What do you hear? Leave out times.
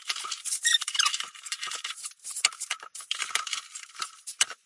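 Irregular high-pitched squeaks, scrapes and small knocks as an integrated under-counter fridge is pushed back into its kitchen cabinet housing and handled.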